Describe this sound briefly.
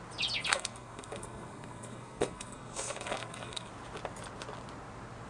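Crowd of engineers celebrating a successful landing in a busy control room.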